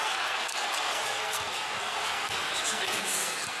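Basketball dribbled on a hardwood court, a few sharp bounces standing out over steady arena crowd noise.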